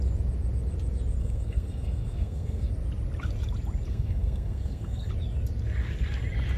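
Water sloshing and splashing lightly around a person wading chest-deep in a pond, with a sharp click near the end, over a steady low rumble.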